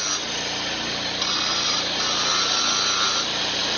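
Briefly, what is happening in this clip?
Angle grinder with its disc pressed against the steel edge of a tractor loader bucket, grinding metal continuously.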